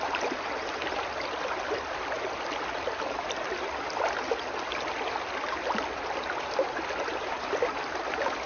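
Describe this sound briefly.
Shallow brook babbling over rocks: a steady rush of running water, with small gurgles and a few brief louder splashes scattered through it.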